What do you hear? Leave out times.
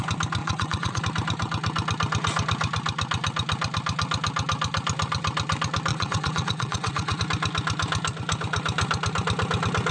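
Kubota RD 85 single-cylinder diesel engine of a Quick G1000 Boxer two-wheel hand tractor, running steadily with rapid, even firing pulses while it pulls a moldboard plough through dry field soil.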